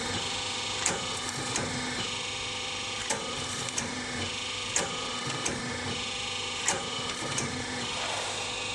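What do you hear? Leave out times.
Motor-stator cutting machine running with a steady hum.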